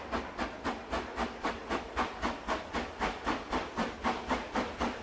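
Ex-LMS Princess Coronation class 4-6-2 steam locomotive working hard up an incline, its exhaust beating evenly at about four beats a second and growing louder as it approaches.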